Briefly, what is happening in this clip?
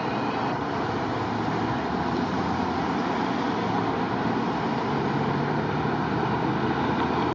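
Steady multi-lane highway traffic: cars and trucks passing at speed, their tyre and engine noise blending into one constant wash, with the low hum of heavier vehicles coming and going.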